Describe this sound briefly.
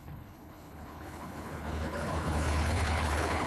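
A motor vehicle passing close by.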